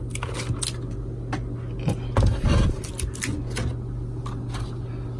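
Handling noises on a desk: scattered clicks and knocks, with two heavier thumps about halfway through, over a steady low hum.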